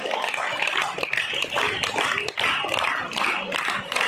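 A crowd clapping steadily in many quick, irregular claps, with voices mixed in.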